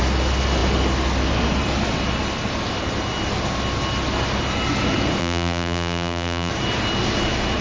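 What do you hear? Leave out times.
Steady running of a membrane bioreactor sewage treatment plant's machinery, with a constant low rumble and a faint steady high tone, over aerated sludge churning in the tank.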